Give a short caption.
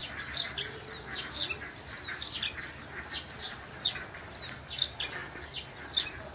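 Small birds chirping.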